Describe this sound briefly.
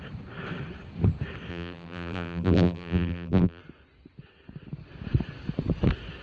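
Bicycle ridden over a wet road.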